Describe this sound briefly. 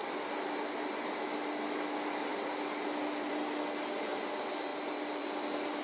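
Textile finishing machinery running steadily, a loud even mechanical noise with a low hum.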